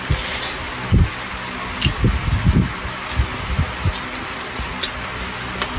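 Close-up eating sounds: sauced chicken feet being handled with the fingers and chewed, with irregular soft low thuds, the loudest about a second in, and faint clicks.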